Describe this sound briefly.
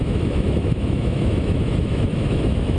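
Honda ST1300 motorcycle at cruising speed: a steady, low rumble of wind on the bike-mounted camera, mixed with engine and road noise.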